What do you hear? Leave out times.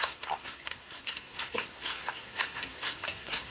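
Close-miked chewing of yeolmu kimchi bibimbap: many small crisp crunches and wet mouth clicks.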